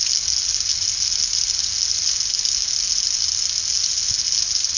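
Water spraying steadily from a hose spray-gun nozzle, an even hiss with a low rumble beneath, flushing out a slot cut in the brickwork's mortar.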